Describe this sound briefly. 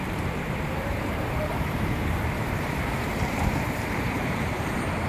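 Steady outdoor city street noise: traffic running by.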